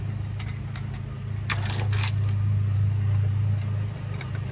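A short clatter of hard plastic knocks about two seconds in, PVC pipe and fittings being handled during dry-fitting, over a steady low machine hum.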